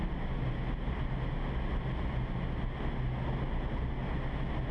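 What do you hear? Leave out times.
Steady rushing of the high-speed air column in an indoor skydiving vertical wind tunnel, heard from inside the flight chamber with wind blasting the microphone, and a steady low hum underneath.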